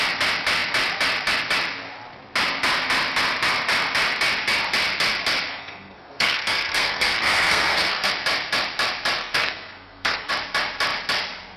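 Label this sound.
hammer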